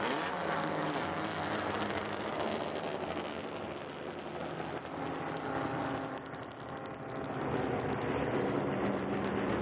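Historic racing cars' engines running hard on the circuit. The sound dips a little about six seconds in, then builds again loudly as more cars come through.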